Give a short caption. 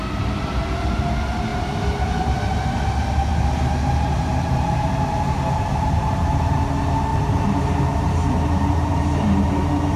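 Interior of an Alstom NS-16 rubber-tyred metro train under way, with a steady low running rumble. Over it, the traction motors' whine rises slowly in pitch as the train gathers speed.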